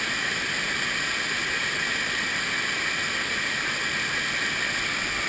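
Whitewater creek rapids running high at about 175 cfs, a steady rushing noise with no breaks.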